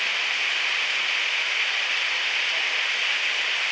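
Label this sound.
flowing water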